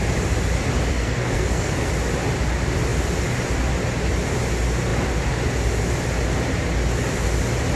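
Ski ergometer's air-resistance flywheel fan whooshing steadily as it is kept spinning by repeated double-pole pulls on the handles.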